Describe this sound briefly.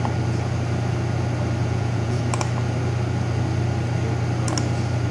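Computer mouse buttons clicking.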